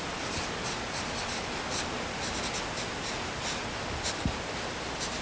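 Felt-tip marker writing on a flip-chart pad: faint, short pen strokes in quick clusters, with one low thump about four seconds in.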